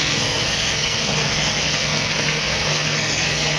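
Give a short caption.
Pressure washer spraying a motorcycle: the steady hiss of the water jet over the constant hum of the washer's pump motor.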